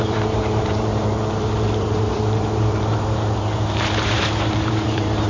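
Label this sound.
alcohol stove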